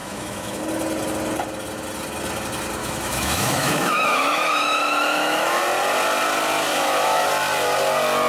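Classic muscle car doing a burnout: the engine runs low with a brief rev about half a second in, then climbs sharply in pitch around three and a half seconds in and holds at high revs as the rear tyres spin and squeal on the pavement.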